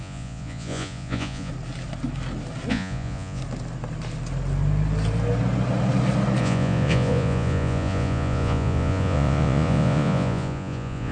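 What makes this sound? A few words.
car engine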